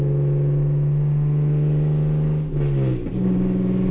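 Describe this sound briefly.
2014 Hyundai Genesis Coupe 3.8's V6 running through a straight-piped full exhaust (headers, 2.5-inch piping, catback), heard from inside the cabin: a loud, deep, steady engine note.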